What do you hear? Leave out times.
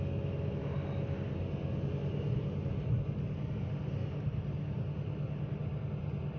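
Hydraulic excavator's diesel engine running steadily, heard from inside its cab while the boom raises the bucket.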